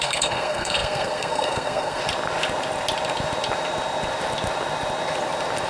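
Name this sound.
hand handling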